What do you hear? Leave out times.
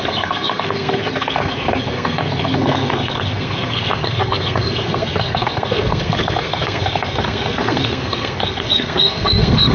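A group of ducklings peeping continually, many short high calls overlapping, with quick clicks of their bills pecking feed off a plastic basin.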